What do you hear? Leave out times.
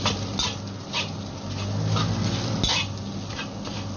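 Metal spatula scraping and clacking against a wok while fried rice is stir-fried, over a steady frying sizzle.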